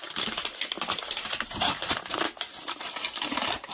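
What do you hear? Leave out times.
Stiff brown kraft paper crinkling and tearing as wrapped packets of 7.62×39 ammunition are pulled open, mixed with light clicks of the cartridges and their stripper clips being handled.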